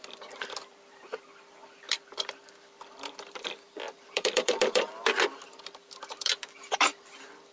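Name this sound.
rotary tool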